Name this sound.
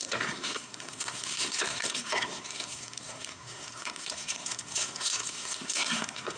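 tools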